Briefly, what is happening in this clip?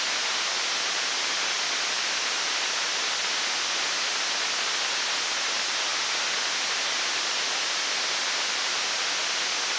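Staged-combustion-cycle liquid rocket engine of about 9 tonnes thrust firing in a static hot-fire test, in its steady burn: a constant rushing noise of the exhaust that holds the same level and pitch throughout.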